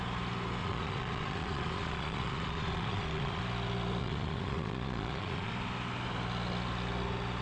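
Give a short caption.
Sonalika DI-745 III tractor's diesel engine running steadily under heavy load as it pulls a trailer heaped with soil, its pitch shifting only slightly.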